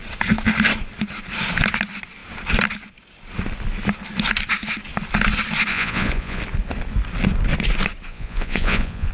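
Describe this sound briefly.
Machete hacking through ferns and brush: irregular swishes and chops with leaves and stems rustling and snapping.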